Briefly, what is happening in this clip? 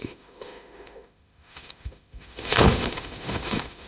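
Wild bamboo shoots being snapped off by hand among dry bamboo stems and leaves: irregular crackling and tearing, broken by several sharp snaps.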